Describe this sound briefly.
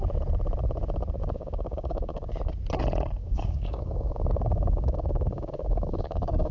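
Cavalier King Charles spaniel growling steadily in a low voice.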